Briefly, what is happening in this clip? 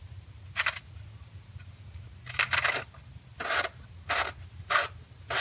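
Black plastic oil filter housing cap on a 2007 Chevy Cobalt's 2.2 L Ecotec engine being screwed down onto its housing.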